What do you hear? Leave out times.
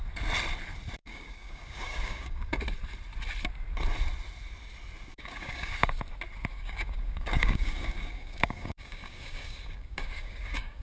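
Snowboard sliding and carving over packed snow, a steady scraping hiss, with wind rumbling on the camera microphone and a few sharp knocks from the handheld camera.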